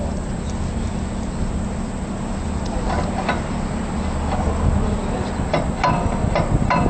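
On-car brake disc lathe with a low steady hum; about five and a half seconds in, a run of sharp metallic clicks with a short ringing tone, roughly two a second, as its cutting tool is set against the brake disc.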